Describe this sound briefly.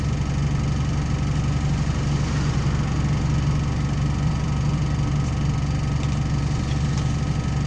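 Truck engine idling steadily, heard from inside the cab while the truck stands at a red light.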